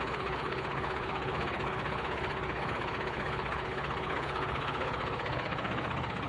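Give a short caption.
The two-cylinder, air-cooled D-21 diesel of a T-25 tractor running steadily and loudly under load while pulling a row hiller, heard from the cab.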